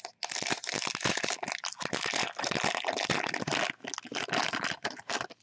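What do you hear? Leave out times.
Foil wrapper of a Panini football card pack being torn open and crinkled in the hands.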